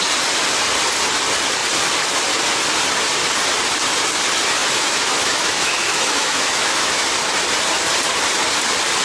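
Heavy monsoon rain falling without let-up: a constant, even hiss of downpour.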